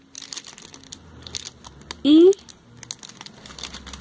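Plastic packaging crinkling irregularly as cosmetics are handled, a run of small crackles. Halfway through, a short rising voice sound is the loudest thing.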